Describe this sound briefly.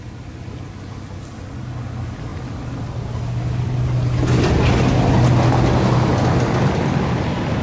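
A motor vehicle passing by.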